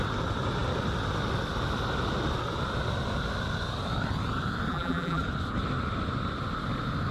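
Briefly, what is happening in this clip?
Gas roofing torch burning steadily: a constant, even rushing noise while torch-on felt is bonded to a skylight upstand.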